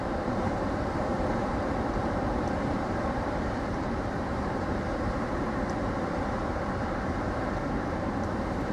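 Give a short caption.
Rough ocean surf stirred up by a storm out at sea, waves breaking and washing ashore in a loud, steady wash without pause.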